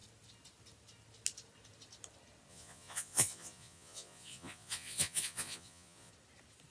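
Adhesive tape being picked and peeled off a plastic photo-card sleeve: scattered small clicks and crackles of plastic and tape, with one sharp snap a little past the middle and a quick run of crackles about four and a half to five and a half seconds in.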